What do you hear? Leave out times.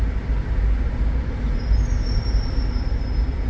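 Steady low rumble of a car idling while standing still, heard from inside the cabin.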